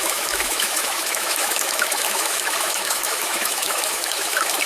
slow water
slow flowing water recording with Zoom H4n